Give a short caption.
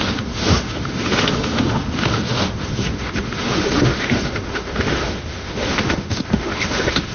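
Hands rummaging in a canvas duffel bag and lifting out a packed tent: fabric rustling and scraping.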